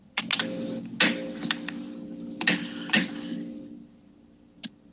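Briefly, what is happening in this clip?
Irregular computer keyboard and mouse clicks over a video-call microphone.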